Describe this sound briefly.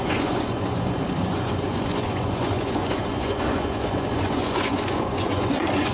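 Steady background hiss with a few sharp light taps or clicks from hand work.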